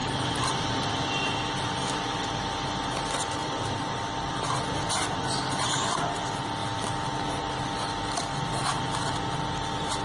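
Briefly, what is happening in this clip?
Floral tape and crepe paper handled by hand while the tape is wound around a wire flower stem: soft rustles and small clicks, scattered and irregular, over a faint steady hum.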